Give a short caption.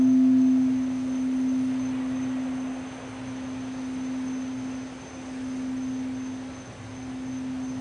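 Crystal singing bowl ringing with one low, pure tone that wavers in a slow pulse as it fades.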